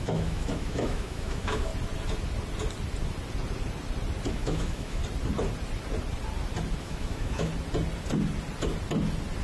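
Pigeon's feet clicking faintly on the glass of a roof window as it steps about: irregular single taps, about ten of them, the loudest two near the end.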